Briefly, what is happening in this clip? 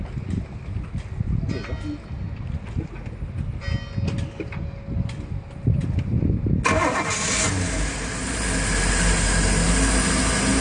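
Cold start of a Volvo Penta AQ211A marine engine with its Rochester 2GE carburetor's electric choke closed.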